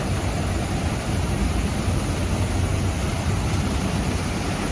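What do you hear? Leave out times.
Steady road traffic: vans and cars driving past.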